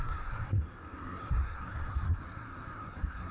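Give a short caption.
Dirt bike ridden off-road.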